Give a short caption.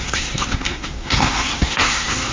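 Pages of a paperback picture book being handled and turned: scattered soft taps and clicks.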